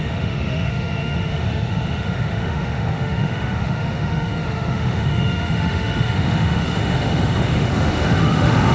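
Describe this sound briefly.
Jet airliner engines running loud and steady.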